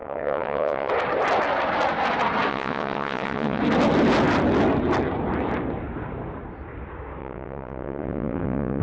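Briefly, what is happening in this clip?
Saab JAS-39C Gripen's single Volvo RM12 jet engine during a display pass.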